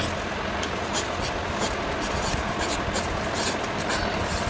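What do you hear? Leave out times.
Graphite pencil scratching and rubbing on sketchbook paper in many short strokes as an outline is drawn.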